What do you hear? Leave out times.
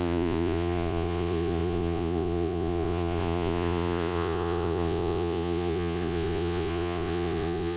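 Source One 7-inch FPV quadcopter's EMAX 2807 1500Kv brushless motors and 7-inch tri-blade props in flight: a steady buzzing whine over rushing air.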